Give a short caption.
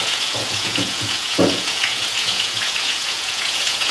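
Minced-meat cutlets frying in vegetable oil in a frying pan: a steady crackling sizzle.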